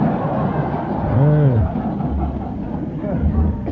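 Studio audience laughing at a radio comedy broadcast, the laughter heavy for about two seconds and then thinning, with a man's laughing voice in the middle. A brief sharp sound comes just before the end. All of it is heard through the narrow, muffled sound of a 1940s broadcast recording.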